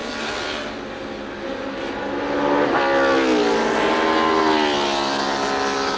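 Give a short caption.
Honda RC166 249cc six-cylinder Grand Prix racing motorcycle at racing revs. Its exhaust note climbs in pitch through the gears and drops back at each gear change, swelling loud and fading several times as the bike laps the circuit.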